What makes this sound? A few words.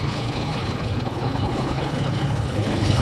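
motorcycle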